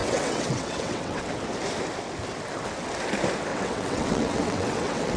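Sea waves washing against a rocky shore, a steady noise that swells and eases gently, with some wind.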